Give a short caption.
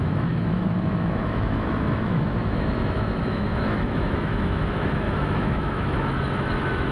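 Motorcycle engine running under way, its pitch stepping up and down several times as the bike speeds up and slows, over a steady rush of wind on the handlebar-mounted camera.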